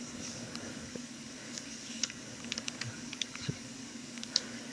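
A dozen or so faint, irregular clicks and taps over a steady low hum.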